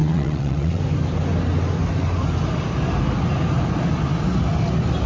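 An engine running steadily at a constant speed, a low even rumble.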